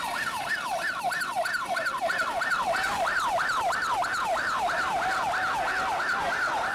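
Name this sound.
siren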